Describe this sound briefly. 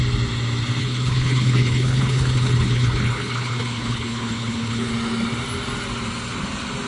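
Tata 3718 tipper truck's diesel engine running steadily as the truck creeps over a rough dirt track.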